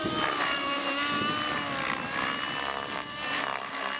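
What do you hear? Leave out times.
Align T-Rex 600N nitro RC helicopter in 3D flight: its Align 50 two-stroke glow engine runs at a high, steady pitch that wavers slightly up and down as the governor holds rotor speed through the manoeuvres.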